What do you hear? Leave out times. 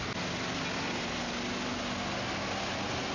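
Vehicles driving through fast-flowing floodwater: a steady loud rush of water and traffic.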